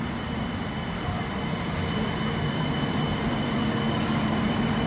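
CAF Urbos 3 light rail tram pulling into the platform: a steady low rumble and hum that grows slightly louder as it draws alongside.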